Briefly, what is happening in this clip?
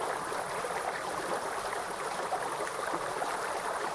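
Shallow river rushing steadily over rocks, with a steady high-pitched trill of crickets behind it.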